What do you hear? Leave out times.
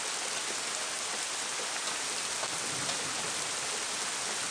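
Heavy rain falling steadily.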